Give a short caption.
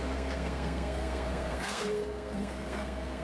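Daewoo Solar 50 wheeled excavator's diesel engine running steadily under load, its pitch shifting as the arm and bucket work the soil, with several sharp knocks of the bucket and linkage spread through.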